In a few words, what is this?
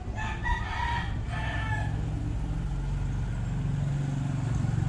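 rooster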